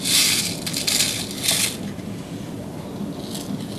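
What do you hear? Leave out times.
A packet being handled and opened: scattered crinkling and tearing crackles.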